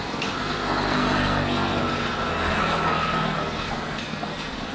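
A motor vehicle passing along the road close by: its engine note swells about a second in, drops slightly in pitch as it goes past, and fades away over the next few seconds.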